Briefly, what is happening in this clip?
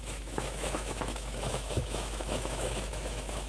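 Plastic packaging crinkling and rustling in irregular crackles as a parcel is unwrapped by hand.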